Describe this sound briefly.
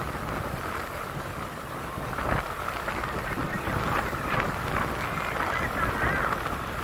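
Wind buffeting the microphone over the steady rumble of a moving vehicle, with a few louder gusts.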